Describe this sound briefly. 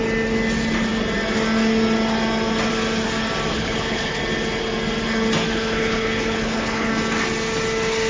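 Hydraulic scrap metal baler running, its power unit giving a steady pitched hum over general machine noise.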